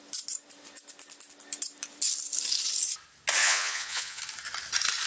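Steel trowel scraping across a thin sand-and-cement patch as it is spread and feathered over pitted concrete. A quick run of small ticks and rasps comes first, then a short pause, then a longer steady scrape from about three and a half seconds in.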